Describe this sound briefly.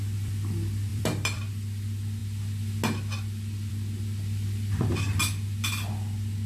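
A metal spoon scooping rice and clinking against a ceramic plate and cooking pot.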